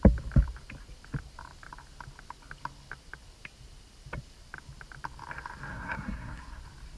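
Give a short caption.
Fishing rod and spinning reel handled in a kayak.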